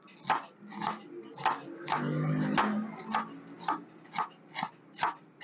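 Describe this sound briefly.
A cleaver chopping cauliflower on a wooden cutting board.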